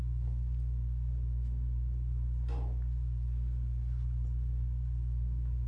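Steady low hum over quiet room tone, with one short faint sound about three seconds in.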